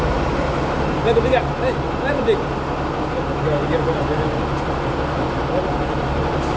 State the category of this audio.
Soundscapes > Urban